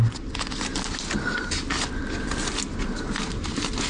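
Vinyl LPs in plastic sleeves rustling and crinkling as a hand flips through them in a crate, with a few light clicks.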